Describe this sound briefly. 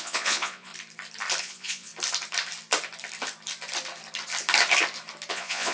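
Product packaging being handled and opened by hand: a long run of irregular crinkling, crackling and sharp clicks as the box and plastic are pulled and torn.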